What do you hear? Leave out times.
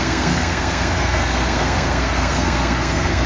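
L&T-Komatsu wheeled excavator's diesel engine running steadily as the hydraulic boom lifts the bucket.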